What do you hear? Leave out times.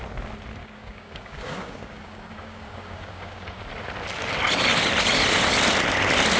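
A vehicle driving on a paved road.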